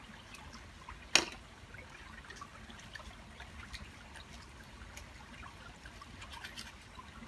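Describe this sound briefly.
Shallow forest stream trickling quietly over rocks, with a handful of sharp splashes and knocks as hands work in the water beside a metal pot and mug.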